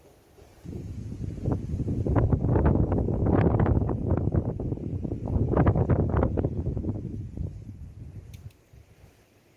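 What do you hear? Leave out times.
Wind buffeting the microphone.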